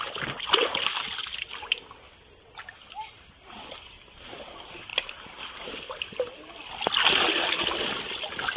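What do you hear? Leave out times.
Shallow seawater splashing and trickling in short, irregular spells as hands work in it while gathering clams.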